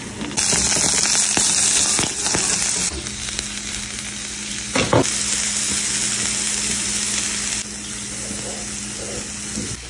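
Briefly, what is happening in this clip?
Corn, zucchini and green beans sizzling in oil in a nonstick frying pan, with a few sharp knocks.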